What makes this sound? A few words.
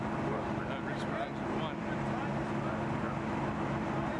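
fire engine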